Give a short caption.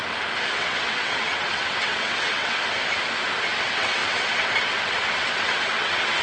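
Loaded freight hopper cars rolling past: the steady noise of steel wheels running on rail, with a few faint clicks.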